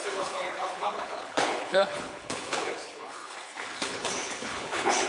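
Kickboxing sparring: gloved punches and kicks landing, with feet moving on the ring mat, in a large echoing hall. The loudest strike comes about two seconds in, with a short vocal sound on it.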